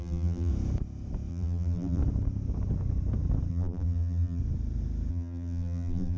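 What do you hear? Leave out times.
Suzuki V-Strom 650's V-twin engine running under way. Its note rises and falls as the throttle opens and closes through the bends, with short dips a few times, over a steady rush of wind and road noise.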